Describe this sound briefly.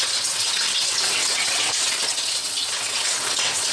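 Egg 65 balls deep-frying in hot oil in a stainless steel kadai on medium-to-high flame: a steady sizzle with scattered sharp crackles.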